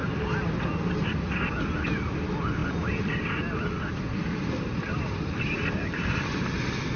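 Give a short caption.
Freight cars of a passing train rolling by: a steady rumble of wheels on rail.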